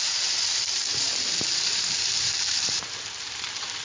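Dahi pakora (yogurt-batter fritters) sizzling steadily as they deep-fry in hot oil in a frying pan, with a few faint clicks. The sizzle drops suddenly to a quieter level about two and a half seconds in.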